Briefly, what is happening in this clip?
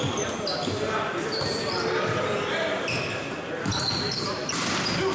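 Indoor volleyball rally in a reverberant gym.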